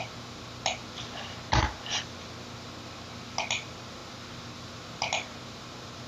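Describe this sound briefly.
Computer mouse clicking: about nine sparse, sharp clicks, some in quick pairs.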